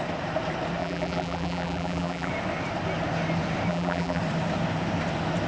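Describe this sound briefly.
English Electric Class 37 diesel locomotive's V12 engine running with a steady low hum as it approaches hauling coaches, growing louder as it draws closer.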